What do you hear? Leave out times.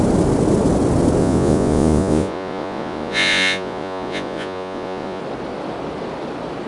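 Outdoor ambient noise.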